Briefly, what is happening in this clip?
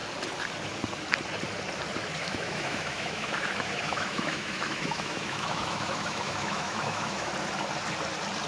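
Mountain stream water running steadily, with a few faint scattered clicks over it.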